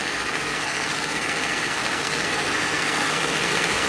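Jeep Grand Cherokee engine idling steadily under the open hood.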